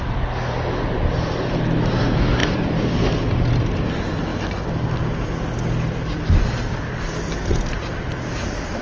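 A vehicle on the move along a street, with road and wind noise over a steady low hum. There is a single sharp thump about six and a half seconds in, and a few lighter knocks.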